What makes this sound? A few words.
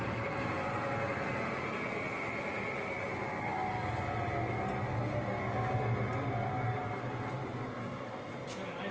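electric motor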